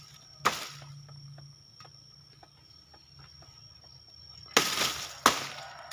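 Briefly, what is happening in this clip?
A blade chopping into a banana plant's soft stem.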